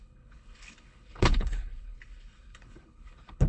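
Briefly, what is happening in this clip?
A run of irregular thuds, knocks and scrapes.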